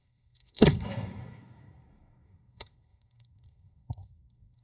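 A single loud report from a 7.62 mm M240B machine gun, its echo dying away over about a second. Two sharp clicks follow a couple of seconds later.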